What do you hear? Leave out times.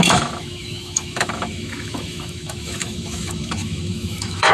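A few sharp metallic knocks and clanks as a stuck water pump is worked at to free it from the engine.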